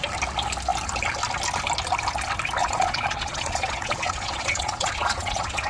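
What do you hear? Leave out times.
Tiered cascade fountain trickling steadily, small streams of water falling from its spouts into the basins and the pebble-filled pool below.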